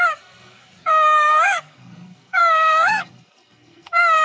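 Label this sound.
parakeet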